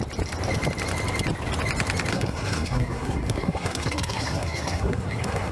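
Open safari jeep driving over a rough dirt track: a low engine and road rumble with a constant run of rattles and knocks from the vehicle jolting over the bumps.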